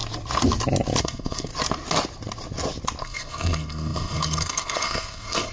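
Small cardboard box and clear plastic blister tray rustling and crinkling as the box is opened and the tray slid out, with scattered small clicks and one sharp snap about two seconds in, another near the end.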